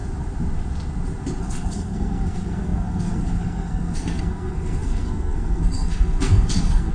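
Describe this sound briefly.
Footsteps and debris crunching on fire-damaged floors and stairs over the low rumble of camera handling.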